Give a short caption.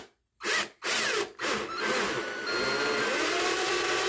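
Cordless drill with a hole saw cutting through the ATV's plastic front panel. The motor whine rises and steps up in pitch as the trigger is squeezed.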